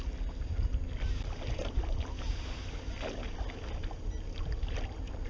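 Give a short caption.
Water slapping and splashing against the hull of a Precision 18 sailboat under way, in irregular small splashes over a low wind rumble on the microphone.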